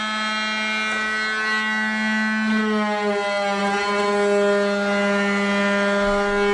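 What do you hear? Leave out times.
Handheld electric router running without a break, a steady high whine whose pitch dips and recovers several times as it is pushed through the cut, rounding over the edge of a wooden panel.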